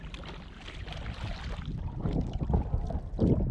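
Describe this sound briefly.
A Pelican Catch PWR 100 fishing kayak capsizing as a man leans over its side.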